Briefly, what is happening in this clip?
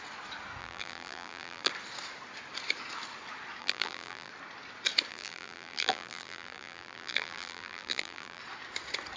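A small fixed-blade knife with a black G10 handle shaving a wooden stick.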